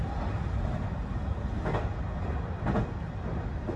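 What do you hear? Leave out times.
Running noise of a BEC819 series DENCHA train: a steady low rumble.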